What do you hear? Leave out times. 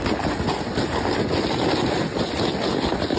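Inflatable snow tube sliding over packed snow: a continuous rough rushing and scraping with many small crunches.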